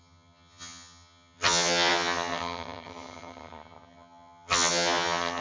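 Two shots from an AR-15 rifle in .223/5.56 with an 18-inch stainless barrel, about three seconds apart. Each rings and echoes for a few seconds off the concrete walls of an indoor range. A fainter sharp crack comes about half a second in.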